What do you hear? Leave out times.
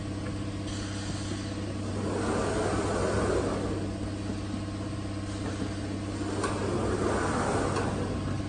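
Automated jug palletizer running: a steady low machine hum.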